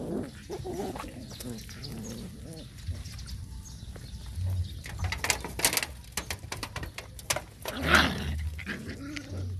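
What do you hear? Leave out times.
Young puppies whining and squeaking in short calls as they push in to nurse.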